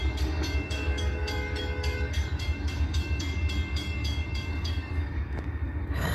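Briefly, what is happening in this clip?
Freight locomotive horn sounding for a grade crossing from the approaching train's lead GE CW44AC.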